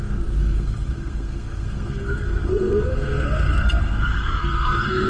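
Low wind rumble on the microphone. About two seconds in, the RC plane's motor and propeller spool up with a rising whine, throttled up for a hand launch.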